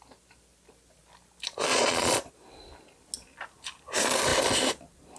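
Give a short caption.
A person slurping instant ramen noodles in a creamy mayonnaise broth.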